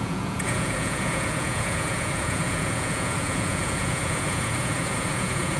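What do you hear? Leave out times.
Harmonic Drive SHA-series servo actuator (AC servo motor with strain wave gear) running under servo control.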